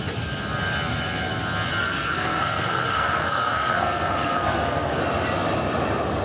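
Jet airliner's engines passing close by: a continuous rushing noise with a high engine whine that swells about halfway through and then drops slightly in pitch.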